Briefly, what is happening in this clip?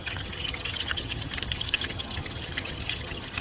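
Beef cutlets sizzling and crackling in hot oil in a frying pan.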